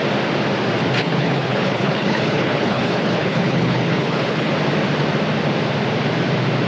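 Steady, loud rushing noise with a low hum underneath, even in level throughout, and a faint click about a second in.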